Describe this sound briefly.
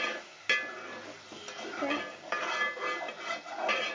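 Metal spatula stirring and scraping a thick spiced onion-tomato masala in a metal pot, with a light sizzle of frying: the masala is being fried after a splash of water to keep the spices from burning.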